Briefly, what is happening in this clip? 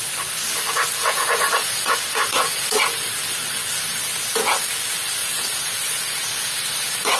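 Fried milkfish simmering in sauce with onions in a nonstick pan: a steady sizzle, with scattered sharp clicks and scrapes of a spoon against the pan.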